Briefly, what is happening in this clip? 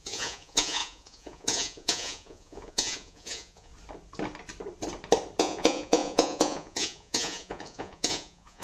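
Steel spatula scraping and clanking against a hammered aluminium kadai as cabbage, egg and vegetables are stir-fried. After a few scattered knocks.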